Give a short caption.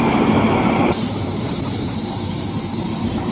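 Tissue-paper roll converting and packing machinery running: a loud, steady, dense mechanical clatter and hum.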